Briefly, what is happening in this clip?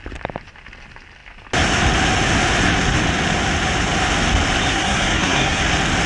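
A few handling knocks in a quiet car cabin.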